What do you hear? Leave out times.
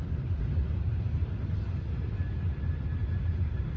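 A steady low rumbling noise with no breaks.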